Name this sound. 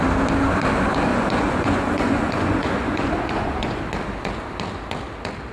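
taps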